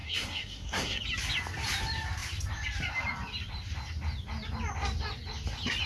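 Chickens clucking and peeping, a steady scatter of many short, high, falling calls.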